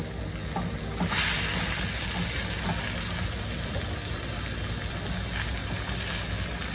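Shredded cabbage, onions and peppers sizzling in a stainless steel sauté pan, the sizzle turning louder about a second in, with a few light scrapes of a spatula stirring, over a low steady hum.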